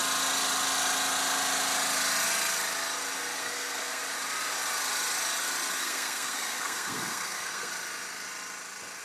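Predator 3500/4000 portable petrol generator running steadily with an even engine hum. It grows gradually fainter in the second half.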